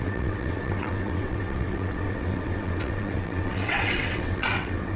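A steady low electrical hum in a kitchen, with a few light clicks of dishware and a short clatter of plates about four seconds in.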